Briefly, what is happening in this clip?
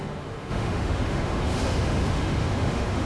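A loud, rushing roar of wind and deep rumble around a jet airliner.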